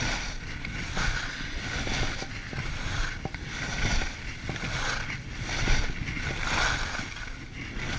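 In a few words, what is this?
skis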